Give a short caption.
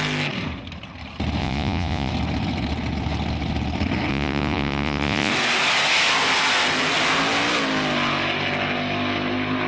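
Modified drag-race engines at high revs: a race truck's engine revs up hard.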